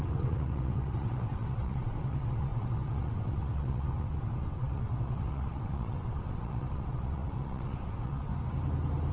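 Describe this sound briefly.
2016 Camaro SS's 6.2-litre V8 cruising at about 55 mph, a steady low drone heard inside the cabin along with road noise.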